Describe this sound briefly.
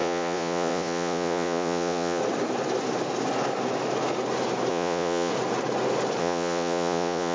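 RAF Westland Sea King search-and-rescue helicopter hovering close overhead: a loud, steady noise of its rotors and turbine engines.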